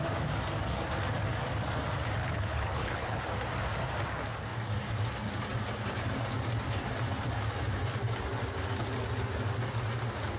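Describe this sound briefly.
Hornby Class A4 00-gauge model locomotive running along the track with its coaches: a steady rumble and whine from its tender-mounted ring-field motor.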